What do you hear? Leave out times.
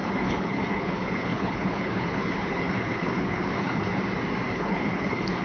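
Steady whirring of a fan motor, with a low hum and a faint high whine that stay constant throughout, and a few faint ticks scattered over it.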